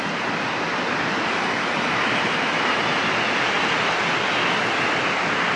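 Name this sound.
waterfall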